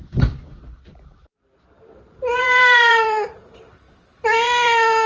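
Domestic cat meowing twice, two long drawn-out meows about a second each that drop slightly at the end. Two short thumps come before them near the start.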